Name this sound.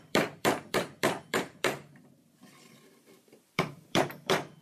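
hammer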